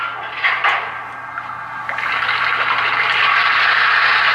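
A DCC sound decoder in a Bachmann On30 Baldwin 2-4-4-2 model steam locomotive plays its water-stop effect through the model's small speaker: a few faint knocks, then the rush of water filling the tender, swelling about two seconds in and holding steady.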